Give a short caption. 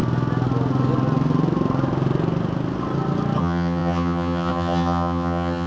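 A motor vehicle engine running close by.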